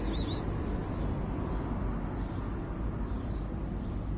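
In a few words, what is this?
cat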